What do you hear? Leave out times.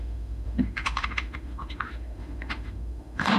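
Hard plastic toy guns knocking and clattering as they are handled and shifted about in a cardboard box: several single sharp clacks and short runs of rapid clicking.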